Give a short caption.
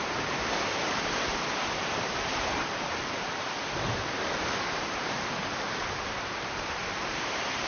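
Pacific Ocean waves churning and splashing through a rocky chasm and over a rock shelf: a steady rush of surf and white water.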